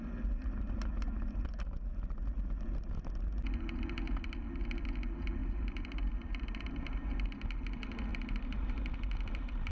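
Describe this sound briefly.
Wind buffeting an action camera's microphone during a mountain-bike descent, with tyre rumble on the dirt and frequent small knocks and rattles over bumps.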